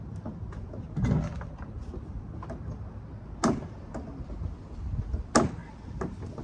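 Irregular knocks and clacks of hollow plastic shed panels being pulled and worked loose by hand. There is a heavier thud about one and a half seconds in and sharp knocks about three and a half and five and a half seconds in.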